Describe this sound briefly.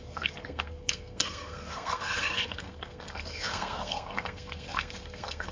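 A metal spatula stirring a thick simmering vegetable curry in a metal kadai: scraping and clinking against the pan, with a few sharp knocks.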